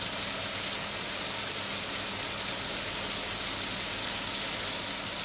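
Beef hamburger patties with cheese on top sizzling steadily in hot fat in a frying pan, with a low steady hum underneath.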